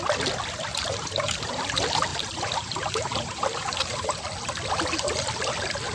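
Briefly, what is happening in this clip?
Wet chewing and lip-smacking of someone eating beef steak with his fingers: many small moist clicks over a steady trickling, watery hiss.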